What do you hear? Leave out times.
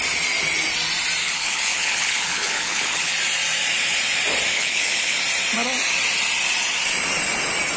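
Handheld electric angle grinder running at full speed against steel rebar, giving a steady high whine with a grinding hiss.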